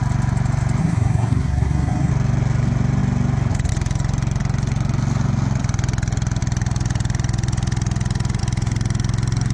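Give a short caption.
Snowblower's gas engine running steadily, a constant low hum.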